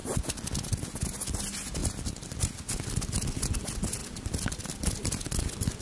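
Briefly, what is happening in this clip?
Close-miked ASMR handling sounds: a dense run of light scratching and tapping clicks on small objects.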